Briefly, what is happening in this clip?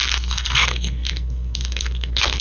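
A 2020 Panini Phoenix football card pack wrapper being torn open and crinkled by hand.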